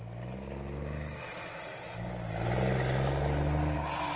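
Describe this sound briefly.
Argosy cab-over truck's 620 Cummins diesel through an 8-inch straight-pipe single stack, pulling away under load and working up through the gears.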